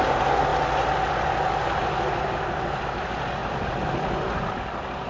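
Class 37 diesel locomotive on the rear of a passing train, its English Electric V12 engine growling under power and fading steadily as it draws away down the line.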